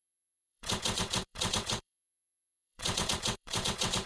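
Typewriter keys striking in quick runs of several keystrokes, starting about a second in, with a pause of about a second midway.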